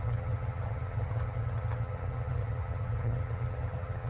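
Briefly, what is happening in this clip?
A few faint computer mouse and keyboard clicks over a steady low hum.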